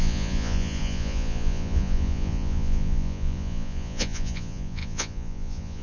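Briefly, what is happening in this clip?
Car engine and tyre noise heard from inside the cabin, a steady low rumble.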